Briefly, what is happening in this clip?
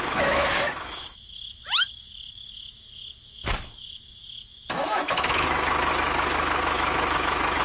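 A small tractor engine running steadily with a fast ticking.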